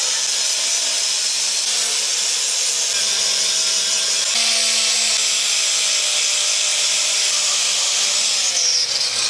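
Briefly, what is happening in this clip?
Angle grinder with an abrasive disc grinding the rusted steel of a shovel blade, a steady high grinding hiss.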